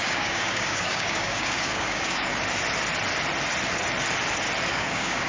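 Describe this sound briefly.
Steel ball forging machine running: the electric motor and gearbox drive the roll stand through cardan shafts, making a loud, steady mechanical noise with a faint high whine held on top.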